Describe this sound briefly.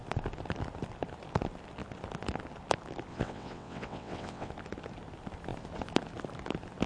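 Burning pile of paper ballots crackling, with irregular sharp pops over a steady low hiss.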